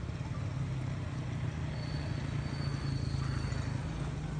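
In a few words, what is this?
vehicle engine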